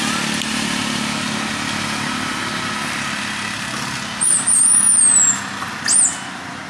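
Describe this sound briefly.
A motor vehicle's engine drones steadily and slowly fades as it passes.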